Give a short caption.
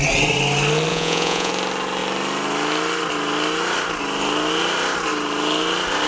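First-generation Ford Mustang fastback idling.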